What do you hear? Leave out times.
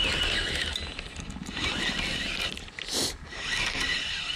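Spinning reel being cranked by hand, winding line back in with a fast, fine ticking from its rotor and gears.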